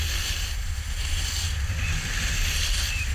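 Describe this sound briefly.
Wind rumbling on the action camera's microphone as a snowboard rides down a groomed run, its edges scraping and hissing on the snow in surges with each turn.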